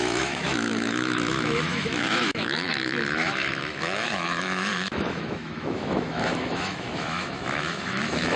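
MX2-class (250 cc) motocross bike engines revving hard, their pitch climbing and dropping again and again as the throttle opens and closes, the sound changing abruptly a few times.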